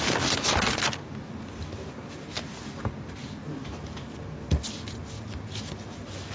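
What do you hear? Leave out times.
Paper being handled, as when pages are turned.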